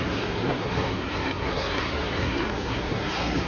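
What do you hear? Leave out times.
Loaded covered hopper cars of a slow freight train rolling past, steel wheels clicking over the rail joints, with a few brief high-pitched wheel squeals on the curve.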